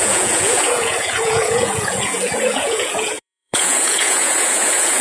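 Shallow stream running over rocks, a steady rush of water that breaks off briefly about three and a half seconds in.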